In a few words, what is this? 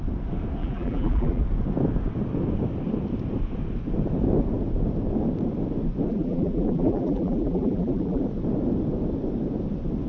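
rumble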